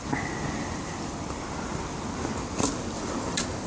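Three sharp clicks or snaps over faint background noise: one about a third of a second in, which leaves a brief high ring, and two more in the second half.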